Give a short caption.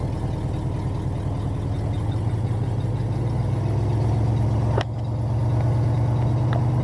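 1972 Ford F100's V8 idling steadily, heard close up in the open engine bay. After a sudden cut, the truck's engine is heard running as it drives along the road.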